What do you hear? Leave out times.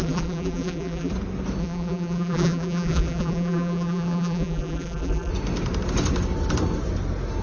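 Bus running in traffic, heard from inside the crowded passenger cabin.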